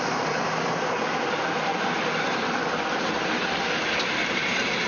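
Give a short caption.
Electric suburban multiple-unit trains running through a station.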